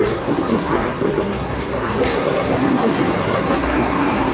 Bytom, Poland - Chat and trade off the market
People hanging around, chatting and trading in a no-vending zone. Binaural recording.
10 August, 11:16